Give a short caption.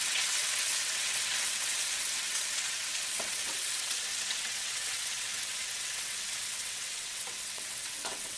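Pork, eggplant and onion sizzling in a nonstick frying pan just after the sauce goes in, with the scrape and tap of a spatula stirring now and then.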